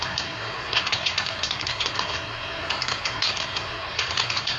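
Typing on a computer keyboard: faint runs of key clicks broken by short pauses, over a steady low hum.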